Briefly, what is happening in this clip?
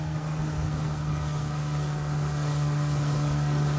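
Jet ski engine running at speed across open water: a steady droning hum that grows slightly louder.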